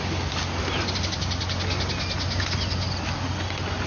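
A high, rapid pulsed animal trill, about ten pulses a second, over a steady low hum, with two sharp clicks in the second half.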